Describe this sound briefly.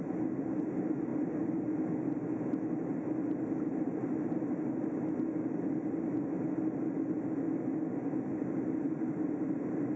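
Steady cabin noise of a Boeing 767 in flight, heard inside the cabin: the twin jet engines and rushing airflow make one even, unbroken drone.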